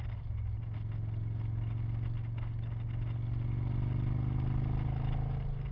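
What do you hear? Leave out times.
Victory motorcycle's V-twin engine running at speed under a steady rush of wind over the microphone.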